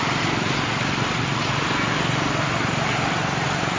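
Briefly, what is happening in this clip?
Steady outdoor background noise.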